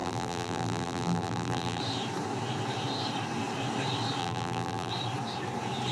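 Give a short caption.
Strong wind blowing in a steady rush.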